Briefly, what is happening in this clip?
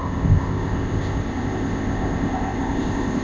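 A distant siren wailing.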